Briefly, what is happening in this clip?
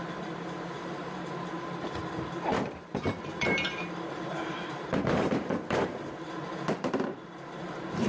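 Metal parts of a split Subaru boxer short block knocking and clinking on a workbench as the case halves and bolts are handled: scattered sharp knocks.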